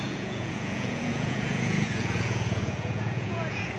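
A motorcycle engine passing close by, loudest about two seconds in, over the chatter of a queuing crowd and street traffic noise.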